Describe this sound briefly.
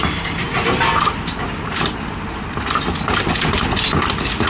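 Cargo ratchet strap being tightened: two spells of quick, sharp metallic clicks from the ratchet buckle.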